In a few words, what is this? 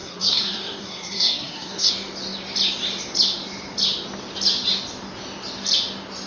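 bird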